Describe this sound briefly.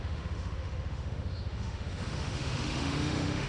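Kymco Like 150i scooter's single-cylinder engine running as the scooter pulls away.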